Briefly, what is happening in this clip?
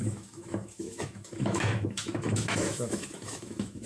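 An angle grinder fitted with metal mounting brackets and a plywood plate is handled on a wooden table: irregular knocks, clatter and rustling as it is turned and fitted.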